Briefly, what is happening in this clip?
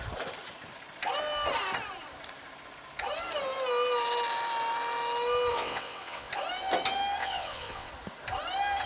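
Wood-Mizer sawmill's hydraulic pump whining in a series of pulls as the log-loading controls are worked: each whine rises, holds and dips in pitch.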